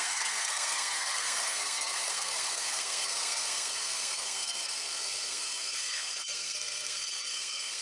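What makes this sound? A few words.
air tank drain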